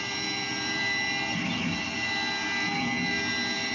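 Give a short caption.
Langmuir MR-1 gantry CNC mill full-width slotting aluminum with an end mill, spindle at 8,000 RPM and feeding at 235 inches a minute: a steady high machine whine with a few brief low sweeps that rise and fall.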